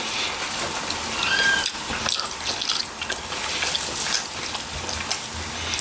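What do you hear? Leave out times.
Close-miked wet chewing and mouth sounds of a person eating chicken and rice with his hands, with many small smacks and clicks.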